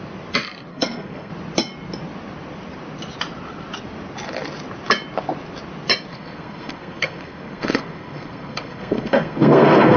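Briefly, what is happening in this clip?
Metal spoon and fork clinking and scraping against a ceramic plate while eating, as scattered light clicks.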